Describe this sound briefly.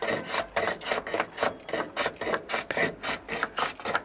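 A block of ice rubbed back and forth by hand over the blade of a wooden ice-shaving board, shaving it into flakes.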